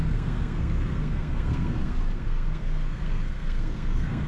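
Diesel engine of an empty articulated HGV pulling away slowly, a steady low rumble heard from inside the cab.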